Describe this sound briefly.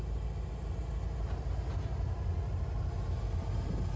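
Kansas City Southern diesel locomotive's engine running with a steady low rumble as it backs onto a covered hopper car.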